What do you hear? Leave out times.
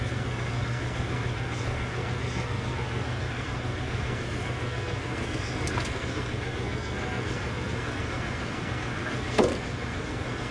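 Steady low machine hum of room equipment running.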